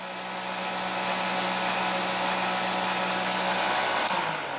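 Small electric desk fan running steadily, blowing air through an aluminium transmission-cooler's fins, with a low motor hum under the rush of air. A sharp click about four seconds in, after which the hum falls in pitch and the sound fades as the fan spins down.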